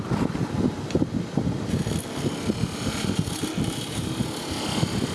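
Wood lathe running while a gouge cuts a spinning jarrah-and-blue-resin bowl blank: a steady rumble with rapid small knocks, and a cutting hiss that grows about one and a half seconds in.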